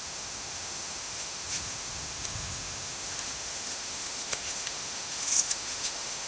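Scattered light clicks and knocks of a wooden bow drill set being fitted together, the spindle seated in the fireboard notch under the handhold, with one louder knock about five and a half seconds in, over a steady hiss.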